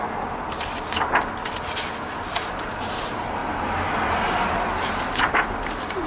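Pages of a hardcover photobook being turned by hand: two page turns, each a brief paper rustle with a sharp flick, one about a second in and one about five seconds in, over steady background noise.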